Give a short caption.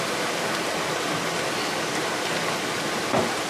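Minced meat with onion and garlic sizzling steadily in a frying pan over a gas flame, with four short sharp clicks spread through.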